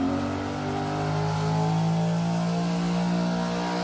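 A car engine revved hard, sagging slightly at first and then held steady at high revs, before dropping off sharply at the very end.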